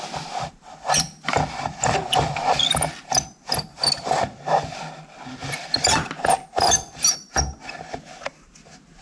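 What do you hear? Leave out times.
Hands working a 2000 Ski-Doo Formula Deluxe 500 recoil starter: irregular scraping and rubbing with sharp clicks from the plastic rope pulley in its metal housing and the new rope.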